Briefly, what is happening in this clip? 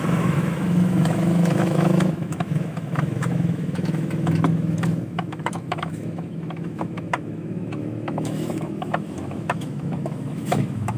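Light metallic clicks and clinks of a combination wrench working a fender-bracket bolt on a scooter, repeated irregularly. A steady low engine drone runs underneath.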